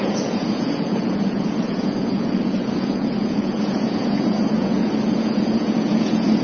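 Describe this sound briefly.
Insects chirring in one continuous high-pitched drone over a low, steady background rumble.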